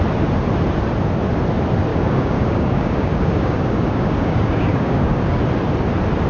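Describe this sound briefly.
Ocean surf breaking on a rocky shore in a steady, continuous wash, with wind rumbling on the microphone.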